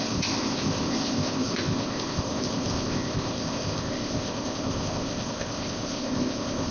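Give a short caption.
Vegetables and fish sizzling steadily in a frying pan.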